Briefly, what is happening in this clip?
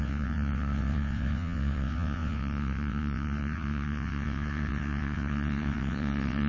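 Nissan Murano's 3.5-litre V6 petrol engine idling steadily, a low even hum.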